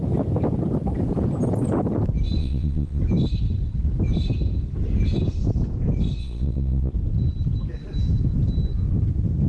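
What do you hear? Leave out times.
Wind buffeting an action camera's microphone on a small boat.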